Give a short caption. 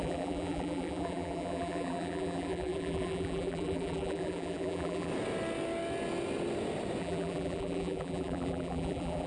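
Onboard sound of a motorcycle ridden hard on a race track: engine under load with wind rush over the microphone.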